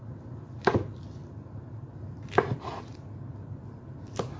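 Knife cutting straight down through a sushi roll onto a cutting board, three sharp knocks a little under two seconds apart.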